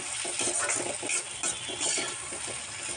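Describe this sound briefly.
Metal slotted spoon stirring and scraping vegetables in a metal kadhai, clinking against the pan over a steady sizzle of frying.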